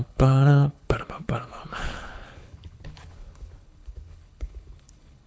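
Typing on a computer keyboard: irregular, quick key clicks that begin about half a second in, after a short drawn-out vocal sound from a man.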